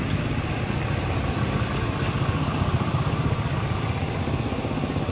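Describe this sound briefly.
A steady low engine rumble, as of a motor vehicle running nearby.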